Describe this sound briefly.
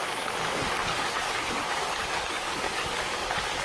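Many small splashes crackling without a break as a school of bluefish feeds at the surface, churning the water. Wind rumbles on the microphone underneath.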